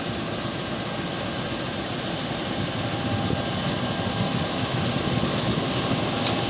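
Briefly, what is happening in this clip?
CC201 diesel-electric locomotive running as it creeps past at walking pace, its engine and rolling wheels growing gradually louder as it draws alongside.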